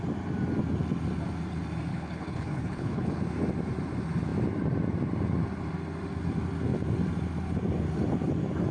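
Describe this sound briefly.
Hydraulic excavator's diesel engine running under load while it digs, with irregular clattering and scraping of the bucket in sandy soil.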